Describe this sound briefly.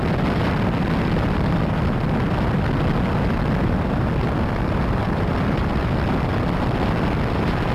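In-flight noise of an open-cockpit ultralight trike: the engine's steady drone mixed with wind rushing over the microphone, a continuous noisy rumble.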